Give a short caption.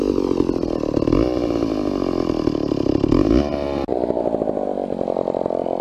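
Vintage McCulloch two-stroke chainsaw running at high speed in a cut through a big tree, its pitch wavering up and down as the load changes.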